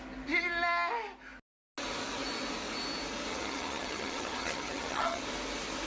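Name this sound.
air cooler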